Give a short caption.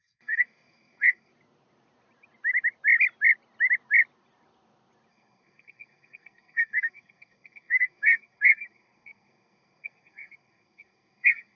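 European bee-eater calls.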